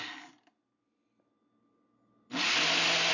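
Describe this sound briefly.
Ninja personal blender motor blending a protein shake with ice in pulses.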